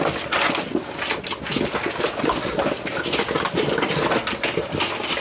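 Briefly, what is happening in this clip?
A litter of puppies eating from plastic slow-feeder puzzle bowls: a steady, irregular clatter of kibble, teeth and muzzles against the plastic, with chewing.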